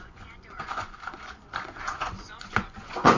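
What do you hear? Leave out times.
A cardboard trading-card box being opened and its foil card packs handled, with irregular crinkling and tearing of foil wrappers and handling clicks.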